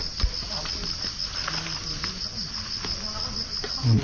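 A steady, high-pitched insect chorus, cricket-like, with a pulsing lower trill under it. Faint rustles and light clicks come from the bean vines being handled, and a short, louder low sound comes near the end.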